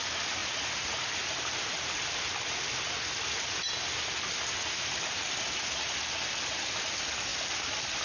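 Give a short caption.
Heavy rain falling steadily in a dense, even hiss.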